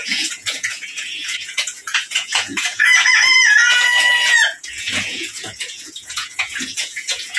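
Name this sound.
rooster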